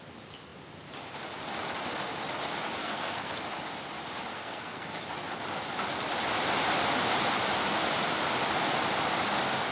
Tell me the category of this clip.
Soundscapes > Nature